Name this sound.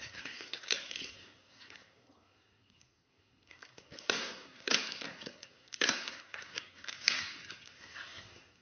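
plastic packaging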